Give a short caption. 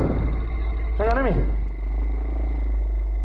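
125cc pit bike engine revving.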